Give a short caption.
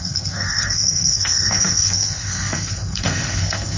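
Eating by hand from a steel plate: small clicks and smacks as rice and mole crab thokku are mixed and eaten.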